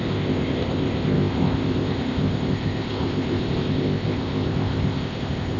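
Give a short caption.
Loaded coal hopper cars of a freight train rolling past on the track, a steady rumble of steel wheels on rail.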